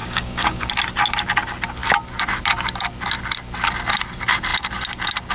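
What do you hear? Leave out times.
Lock pick scraping and clicking inside a Miwa EC magnetic-pin cylinder lock, picked up by a microphone on the lock body.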